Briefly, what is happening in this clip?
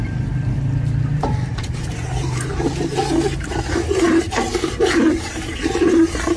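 Chicken biryani masala cooking in a pot.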